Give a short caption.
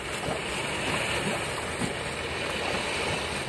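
Steady outdoor wind and water noise.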